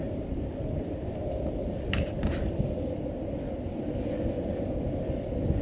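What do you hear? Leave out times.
Wind buffeting the microphone of a handlebar-mounted camera, mixed with a road bike's tyres rolling on asphalt: a steady low rumble while riding.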